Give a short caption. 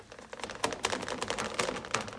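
Hands pressing and patting sticky chocolate crisped-rice cereal bars into a baking pan: irregular soft thumps, taps and crackles, with a few sharper knocks.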